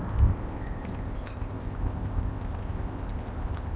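Lake water lapping quietly, with uneven low wind rumble on the microphone and a few faint ticks.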